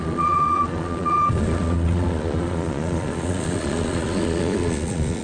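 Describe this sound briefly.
Backup alarm of a small snow-clearing utility vehicle.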